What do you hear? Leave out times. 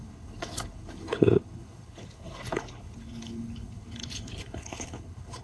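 Plastic wiring-harness connectors and loose wires being handled: scattered faint clicks and rustles.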